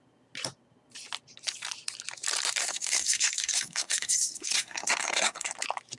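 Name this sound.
foil wrapper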